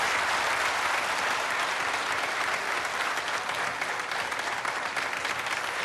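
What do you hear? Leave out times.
A hall full of people applauding steadily.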